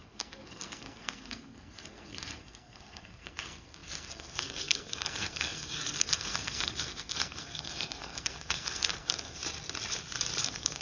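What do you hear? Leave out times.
Newspaper being folded and creased by hand, the paper crinkling and rustling with short sharp crackles as the folds are pressed flat.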